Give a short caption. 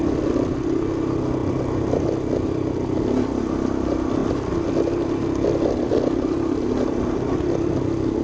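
Small motor scooter's engine running under way on a rough track, heard from the handlebars.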